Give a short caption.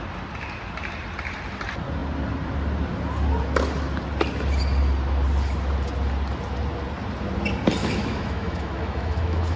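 Tennis ball being struck and bouncing.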